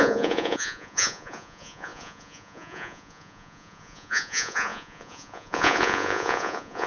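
Puppies batting spring door stoppers, the coiled springs twanging and rattling in short loud bursts, mixed with the puppies' small growls and yaps.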